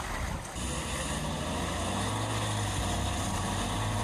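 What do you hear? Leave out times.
Engines of a Lada Niva and a Suzuki Jimny labouring under load as the Niva tows the mud-stuck Jimny out on a strap. The pitch rises and falls with the throttle, in two long pushes.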